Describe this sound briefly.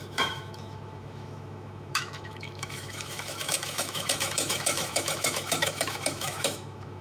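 Wire balloon whisk beating eggs in a stainless steel bowl.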